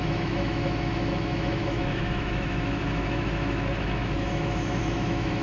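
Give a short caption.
John Deere 4066R compact tractor's diesel engine running steadily while the tractor drives with a load of lumber on its front loader's pallet forks.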